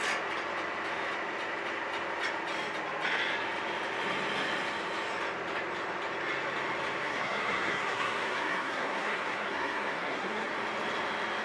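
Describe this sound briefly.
Wood lathe running while a hand-held chisel cuts a spinning wooden spindle: a steady whir with scraping from the cutting.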